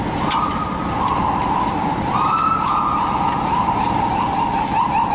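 Emergency vehicle siren over street traffic: a held tone that steps up in pitch twice, then switches to a fast yelp of short rising sweeps near the end.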